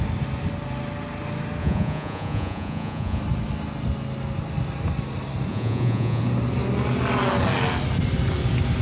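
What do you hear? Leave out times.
Walkera V450D03 radio-controlled helicopter flying in stunt (3D) mode: its electric motor and rotor hum steadily, the pitch rising and falling as it manoeuvres. Gusts of wind rumble on the microphone now and then.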